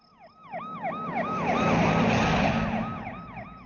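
A siren sounding a fast, repeating falling yelp, about four cycles a second, while a vehicle passes: its noise swells to a peak about two seconds in and then fades away.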